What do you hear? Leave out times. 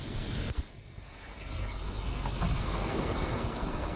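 Steady low rumble of a truck engine idling.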